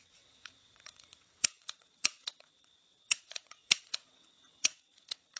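Repeated sharp clicks of a long utility lighter's trigger, about a dozen in irregular bursts, as it is sparked at the hole in a jar lid to light fuel vapour.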